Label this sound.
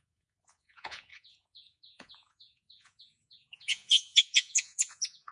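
bird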